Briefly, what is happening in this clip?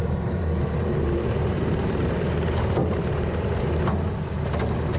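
Takeuchi TL250 track loader's diesel engine running hard under load while its hydraulic brush cutter attachment spins, mowing through brush and saplings.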